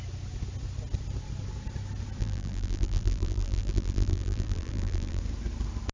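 Jeep Wrangler driving past, a low engine rumble growing louder as it comes close. The sound cuts off abruptly near the end.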